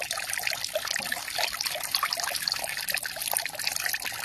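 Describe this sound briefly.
Small stream of water trickling steadily.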